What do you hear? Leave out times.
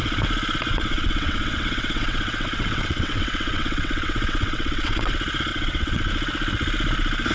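Enduro motorcycle engine running at low, uneven revs while the bike picks its way over rocks and ruts, with scattered knocks and clatter from the bike jolting over the stones.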